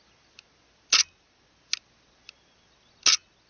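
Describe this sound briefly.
Gas blowback airsoft pistol firing 0.25 g BBs through a chronograph in a velocity check.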